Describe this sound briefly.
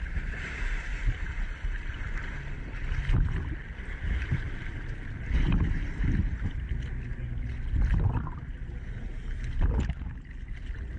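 Choppy sea waves slapping and splashing against a camera held at the water's surface, with the steady low hum of a dive boat's engine idling close by.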